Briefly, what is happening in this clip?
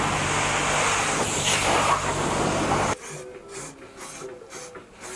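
High-pressure washer lance spraying water against a car's underside: a loud, steady hiss of spray over a low, steady hum.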